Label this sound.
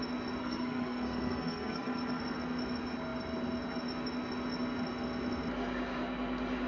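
lathe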